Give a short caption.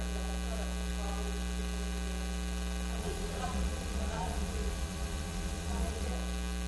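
Steady electrical mains hum, with a faint, distant woman's voice asking a question off-microphone underneath it.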